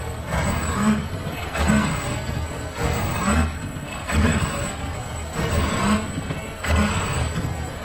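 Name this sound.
robot arm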